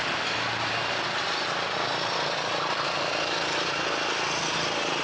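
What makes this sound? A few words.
road traffic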